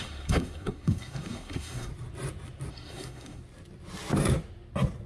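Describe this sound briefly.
Knife cutting through a cardboard shipping box.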